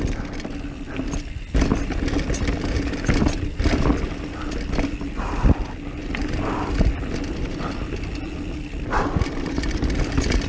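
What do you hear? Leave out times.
Diamondback Mission 1 mountain bike descending a dirt singletrack at speed: knobby tyres rolling over dirt and the bike rattling and clattering over bumps, with wind rushing on the microphone. A steady low hum runs under the rattles.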